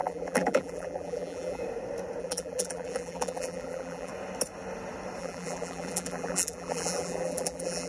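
Clothing rustling and scraping with small clicks as hands search a man's waistband and pants, played back through a screen's speaker. A phone ringtone starts right at the end.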